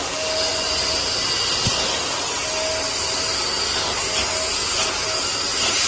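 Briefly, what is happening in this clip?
Vacuum cleaner running steadily as its hose nozzle is drawn over fabric sofa upholstery, sucking up dust, with a faint whistle that comes and goes.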